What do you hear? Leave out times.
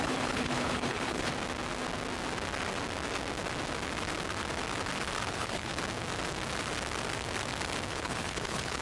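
Steady rush of wind and road noise on the in-car microphone of an open MK Indy R kit car at track speed. Under it, the Kawasaki ZX-10R inline-four engine is heard only faintly.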